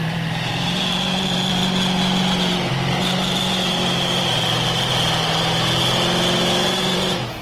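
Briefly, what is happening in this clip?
A Massey Ferguson farm stock pulling tractor's diesel engine runs under load as it drags the weight-transfer sled. It holds a steady note.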